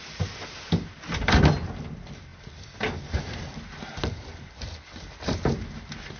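Irregular knocks, thumps and rustling of things being handled and moved about, the loudest thump about one and a half seconds in.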